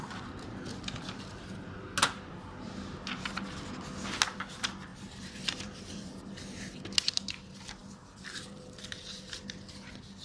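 Paper forms and a passport handled on a metal counter tray: rustling with scattered clicks and taps, one sharp click about two seconds in, over a steady low hum.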